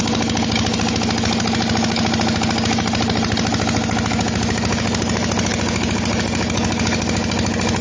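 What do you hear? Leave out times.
Petter diesel engine running steadily while belt-driving a well water pump, with a rapid, even knocking beat.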